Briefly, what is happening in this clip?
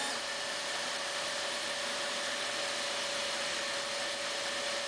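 Laser engraver running while raster-engraving, its head shuttling rapidly back and forth on the gantry: steady machine noise with one constant tone.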